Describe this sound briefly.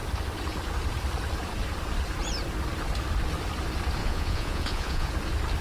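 Outdoor field ambience.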